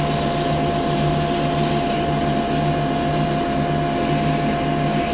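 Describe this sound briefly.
Wood lathe running with a steady motor whine while 600-grit sandpaper hisses against the spinning banksia-pod and epoxy pen blank.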